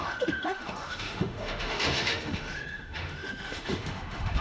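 Dogs whining and whimpering at each other through kennel bars: a string of short, high-pitched whines with a few lower sliding yelps in between.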